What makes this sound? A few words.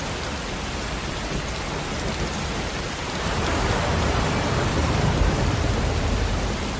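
noise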